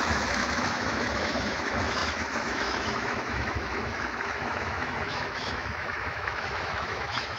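Steady rushing hiss of outdoor ambience, slowly fading, with a few faint short ticks near the end.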